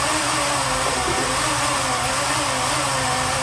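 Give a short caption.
Small electric paint mixer motor running slowly, stirring catalyst into 2K primer, its whine wavering up and down in pitch in short spells over a steady airy hiss.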